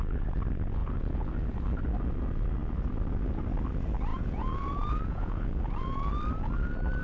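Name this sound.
siren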